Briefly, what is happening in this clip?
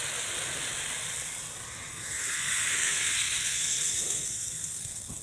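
Coca-Cola poured over ice into a glass mug.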